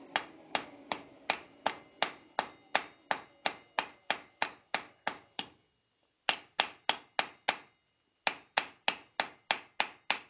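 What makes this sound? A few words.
hammer on anvil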